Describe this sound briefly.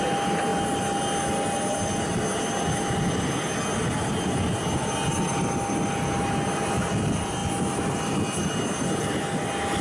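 Jet engine idling on an airport apron: a steady turbine whine over a wide, even rushing noise.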